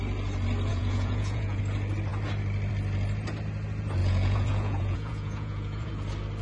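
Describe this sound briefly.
Heavy diesel engine of earthmoving machinery running steadily.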